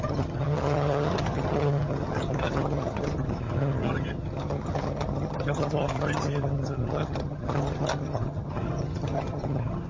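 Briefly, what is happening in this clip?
Turbocharged Nissan GQ Patrol's TB42 straight-six petrol engine revving up and dropping back again and again as the truck is driven over a rough dirt track, with frequent knocks and rattles from the body.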